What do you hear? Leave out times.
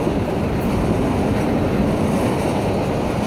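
Freight train of autorack cars rolling past close by.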